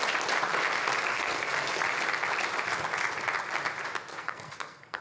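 Audience applauding, dense at first, then thinning out to a few scattered claps near the end.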